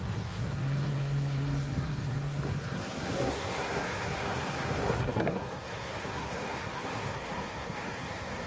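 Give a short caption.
Yamaha 90 outboard motor running under way.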